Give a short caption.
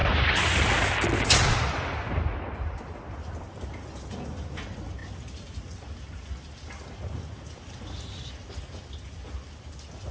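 Thunderstorm: a steady hiss of rain.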